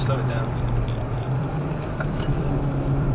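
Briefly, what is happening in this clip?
Citroën DS3's 1.6-litre petrol four-cylinder engine, heard from inside the cabin, running hard at high revs under road and tyre noise.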